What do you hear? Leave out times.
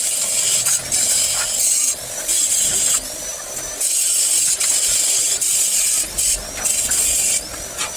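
Angle grinder grinding square steel tubing: a loud, steady high hiss, broken by many short pauses after which the grinder's whine rises back up to speed.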